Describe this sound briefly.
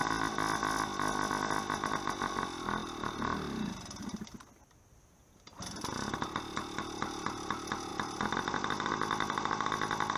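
Yamaha PW50's small two-stroke engine being kick-started on choke.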